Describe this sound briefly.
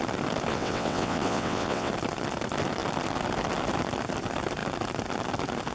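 Heavy rain pouring down on grass and trees, a steady hiss.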